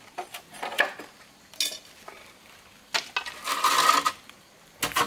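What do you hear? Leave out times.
A metal blade working hollow bamboo tubes: scattered sharp knocks and clinks.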